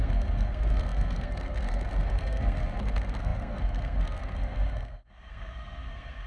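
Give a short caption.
Motorcycle ride sound: wind rushing over the microphone with the KTM 390 Adventure's single-cylinder engine running steadily at speed.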